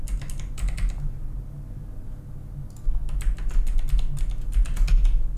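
Typing on a computer keyboard: a quick run of keystrokes, a pause of about a second and a half, then a longer run of keystrokes.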